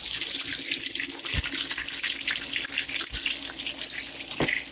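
Breaded chicken pieces sizzling and crackling in hot frying oil in a skillet. The sizzle is strongest in the first second or so, and a few brief knocks sound through it.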